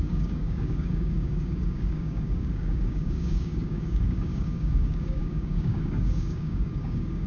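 Steady cabin rumble of a jet airliner moving on the ground, its engines running and its wheels rolling, with a faint steady whine over it. Two short hisses come about 3.5 and 6.5 seconds in.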